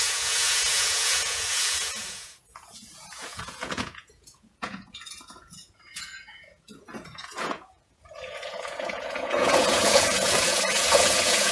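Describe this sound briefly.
Hot steel axe head quenched in a bucket of water, boiling with a loud hiss.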